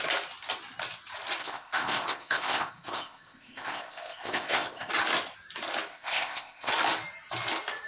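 A utensil scraping and knocking against a cooking pot as food and seasoning are stirred, in quick irregular strokes.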